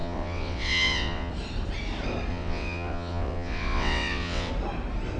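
Parrots squawking in an aviary: harsh, rasping calls, the loudest about a second in and another around four seconds, with shorter squawks between.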